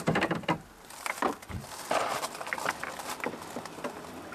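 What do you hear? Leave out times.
Diesel being poured from a plastic jerry can through a spout hose into the heater's plastic fuel tank.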